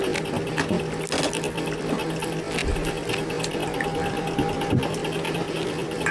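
Gloved hands squishing and turning raw chicken pieces in calamansi juice in a stainless steel bowl, giving irregular wet squelches and clicks, with one louder knock about five seconds in. A steady low hum runs underneath.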